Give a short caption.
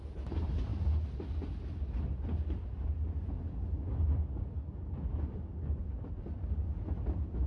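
Narrow-gauge steam train's wooden carriages rolling along the track, heard from on board: a steady low rumble with irregular wheel clatter and knocks from the rails.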